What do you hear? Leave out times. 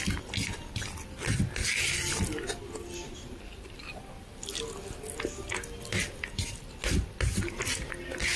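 Bare fingers mixing and scooping cooked rice and vegetables on a plate, making irregular sharp clicks and soft wet squishing, with chewing mixed in.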